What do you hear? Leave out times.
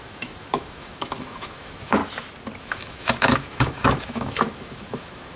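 Hobby-knife blade clicking and scraping against the iPod Classic's metal case as it is worked into the seam to pry the case apart: a scattered string of short sharp clicks and ticks.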